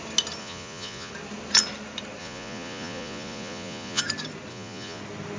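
A few light metallic clicks and clinks as new brake pads and their spring clips are fitted into a Renault Duster's front brake caliper bracket, the sharpest about one and a half seconds in. A low hum comes up near the end.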